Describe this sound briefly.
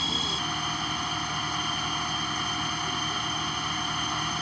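Location sound from fire-scene footage, cut together from several shots.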